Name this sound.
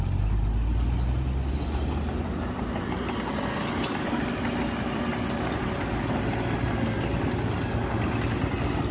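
diesel engine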